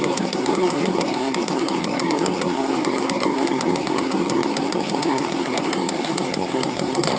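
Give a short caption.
Vintage Stihl 041AV Farm Boss two-stroke chainsaw starting cold without choke, catching at once and running loudly and steadily.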